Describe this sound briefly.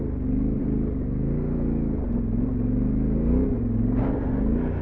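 Yamaha Ténéré 700's parallel-twin engine running under the rider.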